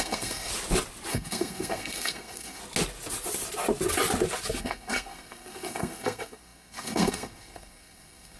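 Package being opened and a jersey pulled out: irregular rustling and crinkling of packaging, with one sharp snap about two and a half seconds in.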